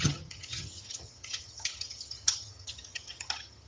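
Plastic parts of a Transformers Titans Return Voyager-class Megatron toy clicking and rattling faintly as it is transformed by hand, its wing being swung out straight: a loose scatter of small clicks, one a little louder about two and a half seconds in.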